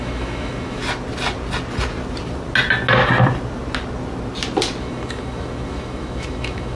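Small clicks and light knocks of tools and small parts being handled on a paper-towel-covered work surface, with a brief cluster of louder knocks about three seconds in.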